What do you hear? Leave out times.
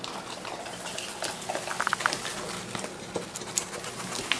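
A dog eating small dry pellets off a sheet of paper: irregular crunching and light clicks, with the metal tags on its collar clinking.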